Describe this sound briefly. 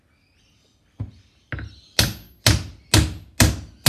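Hammer blows on a timber block, driving the front drive output into an aluminium transfer case: two light taps.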